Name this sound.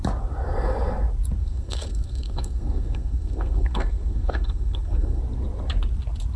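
bubble gum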